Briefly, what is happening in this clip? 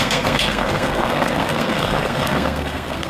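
Thick gochujang sauce for tteokbokki boiling hard at high heat in a pot: steady bubbling with scattered small pops.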